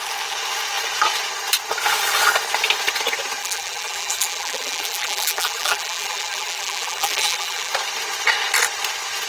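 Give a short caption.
Olive oil heating in a frying pan on a gas hob: a steady hiss with scattered crackles, and a few sharper clicks and knocks.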